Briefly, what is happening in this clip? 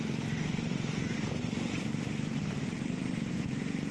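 Motorcycle engine running steadily as the bike rides through shallow floodwater, under a constant rush of wind on the microphone and tyres hissing through the water.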